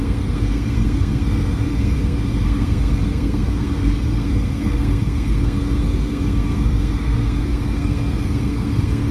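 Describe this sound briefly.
Boeing 737-900ER cabin noise on final approach: a steady rush of airflow and CFM56-7B engine noise heard from inside the cabin, with a constant low hum.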